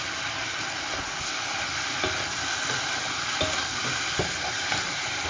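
Chunks of wild boar and onions sizzling in oil in a hot pan over high heat, stirred with a wooden spatula that knocks against the pan a few times.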